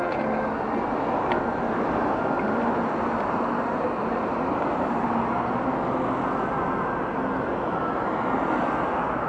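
Steady road noise heard while riding a bike along a road: a continuous rushing of traffic and moving air with no breaks.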